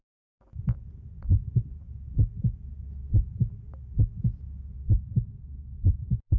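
A low rumble from the GoPro logo intro cuts off about a third of half a second in. Then come muffled low thumps, about two or three a second, over a faint steady hum, from a GoPro camera hung on a cat's collar bumping and rubbing against the cat's body as it moves.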